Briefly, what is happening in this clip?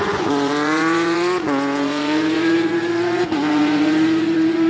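Porsche 911 rally car's flat-six engine at full throttle, accelerating away through the gears: the engine note climbs in each gear and drops sharply at four upshifts.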